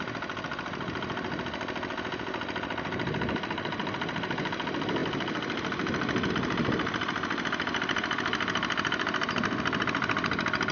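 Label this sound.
tractor engine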